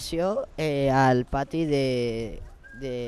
Soundscapes > Urban
20251118 IETramuntana Retorn AndreuLucia
Urban Ambience Recording in collab IE Tramunta, Barcelona, Novembre 2025. Using a Zoom H-1 Recorder. In the context of "Iteneraris KM.0" Project.
Urban, SoundMap